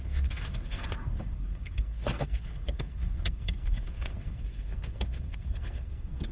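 Light, irregular metallic clicks and ticks of a hex key turning the clamp-band bolts on a metal pump housing, with handling noise from the hands on the housing over a low steady rumble.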